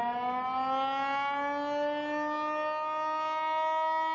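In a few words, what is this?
siren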